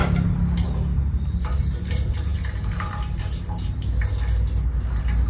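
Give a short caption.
Thin stream of fermented fish sauce mixture (mắm) poured from a plastic pitcher into a steel pot, trickling and splashing steadily.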